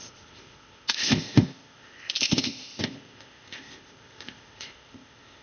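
Locking pliers wrenching a stuck, glued-on gear-shift knob off its shifter stem. There are two bursts of sharp cracks and clicks, about a second and a half and two seconds in, then a few lighter clicks as the knob comes free.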